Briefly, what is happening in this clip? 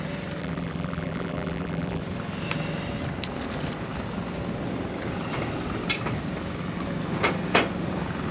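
A steady low engine drone.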